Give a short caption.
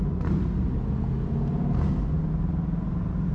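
Street traffic: car engines running steadily as vehicles pass through a city intersection.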